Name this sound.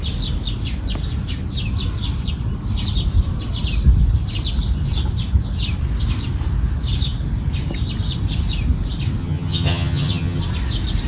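bird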